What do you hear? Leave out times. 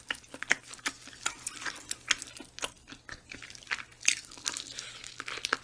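Close-miked chewing and biting of tender boiled frog meat from a clear frog soup, with many small wet mouth clicks and smacks and a few louder mouth noises.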